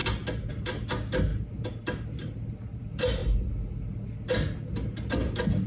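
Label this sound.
cat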